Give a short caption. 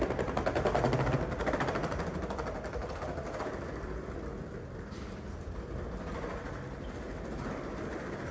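New York City subway train running through the station.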